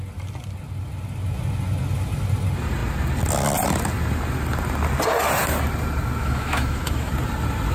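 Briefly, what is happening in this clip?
Car engine running low and steady as the tyre rolls slowly over an aerosol can of shaving foam.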